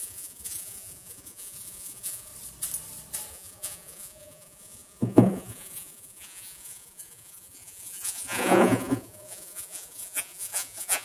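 Bar soap rubbed on a wet kitchen sponge, then the sponge dunked and squeezed over a glass bowl of water: two splashes, about four and a half and eight and a half seconds in, followed by quick wet squelching as the sponge is worked into lather.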